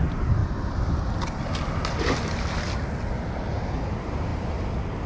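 Wind buffeting the microphone in a steady low rumble. About one to two seconds in come a few short splashy crackles, as the released bowfin goes back into the water.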